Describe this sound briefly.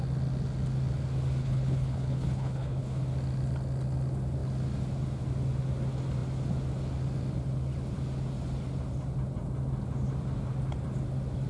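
A steady, unchanging low mechanical hum, like a motor or engine running.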